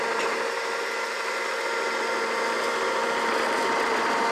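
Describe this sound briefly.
Small Caterpillar crawler dozer's diesel engine running steadily as it works, its pitch shifting a little now and then.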